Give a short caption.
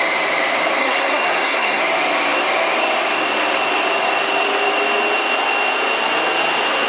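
Treadmill drive motor and rollers running a 16-inch-wide sanding belt with no workpiece.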